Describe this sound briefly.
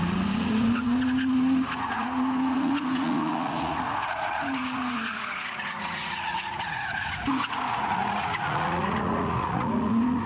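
Drift cars sliding around the track: engines revving up and down again and again over a continuous hiss of skidding, squealing tires.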